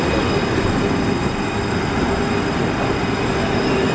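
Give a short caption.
Alstom Citadis low-floor electric tram running past.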